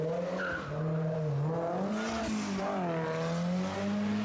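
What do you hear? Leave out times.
Competition car's engine revving hard on a hillclimb.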